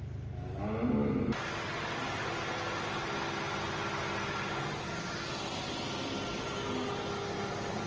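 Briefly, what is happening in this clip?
A compact loader's engine running steadily.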